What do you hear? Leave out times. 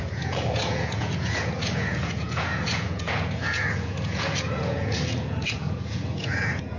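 Scattered small clicks and ticks of hands and tools working a thin coaxial cable, stripping and twisting the wire, over a steady low background hum, with a few faint bird calls.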